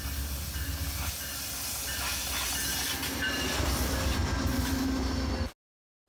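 Amtrak passenger train passing at speed close by: a diesel locomotive's low rumble and rushing wind build as it approaches, loudest as the locomotive and passenger cars sweep past. The sound cuts off suddenly about five seconds in.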